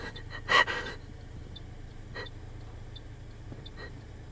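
A person's short, sharp breath or gasp about a second in, over a low steady hum.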